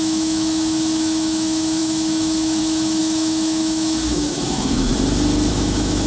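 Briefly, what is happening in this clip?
Glass bead blast cabinet in use: steady hiss of compressed air and glass beads from the blast gun, over the drone of the cabinet's dust-collector vacuum.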